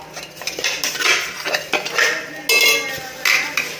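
Stainless steel mixer-grinder jar clanking against a glass bowl as the ground ragi mixture is knocked and scraped out of it. It makes a string of irregular sharp knocks and clinks, the loudest about two to three seconds in, one of them ringing briefly.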